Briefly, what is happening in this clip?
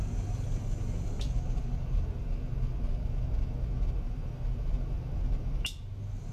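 Small liquid-circulation pump running with a steady low hum as it pumps water through silicone tubing.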